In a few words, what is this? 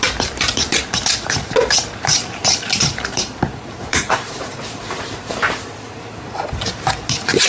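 spoon in pot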